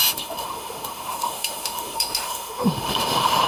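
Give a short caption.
Scuba diver breathing through a Scubapro regulator underwater.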